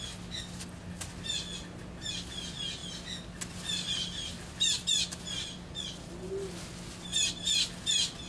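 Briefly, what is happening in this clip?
Sweet potato leaves and vines rustling in short bursts as they are pulled and picked from a trellis.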